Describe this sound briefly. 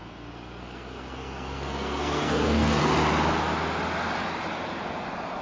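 A motor vehicle on the road approaching and passing close.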